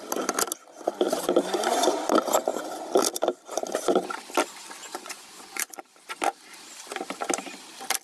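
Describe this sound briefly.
Hand-held manual staple gun driving staples through canvas into the wooden floor of a trunk: a string of sharp, irregular snaps, with rustling and scraping of handling between them.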